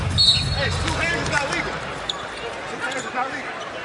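Basketball arena game sound: crowd rumble that thins after about a second, with a short, steady, high referee's whistle about half a second in as play stops, and scattered voices.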